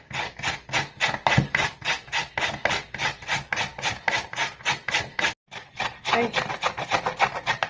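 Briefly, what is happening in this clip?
Raw kalabasa squash being grated on a flat hand grater.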